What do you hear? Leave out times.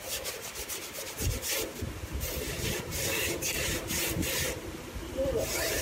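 A wheelbarrow being scrubbed clean by hand: a series of uneven, faint rubbing strokes against the barrow's tray.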